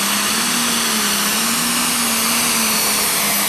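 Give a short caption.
John Deere Pro Stock pulling tractor's turbocharged diesel engine running at full load down the track.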